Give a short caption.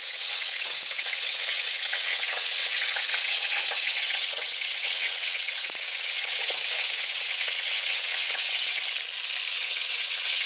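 Whole chicken sizzling in hot pig fat in a steel pot, a steady dense hiss, with occasional sharp clicks as it is turned with metal tongs.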